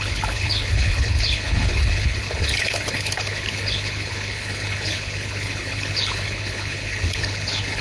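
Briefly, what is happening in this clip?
Water trickling into a garden pond, a steady soft splashing.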